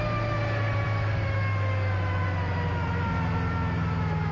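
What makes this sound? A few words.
engine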